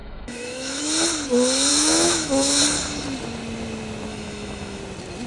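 Mazdaspeed3's turbocharged 2.3-litre four-cylinder heard from inside the cabin. After a low rumble, about half a second in, the engine revs up hard with two upshifts, its pitch climbing and dropping twice. It then settles to a steady note that falls slowly, with a brief dip and rise near the end.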